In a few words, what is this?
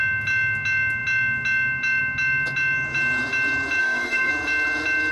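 freight train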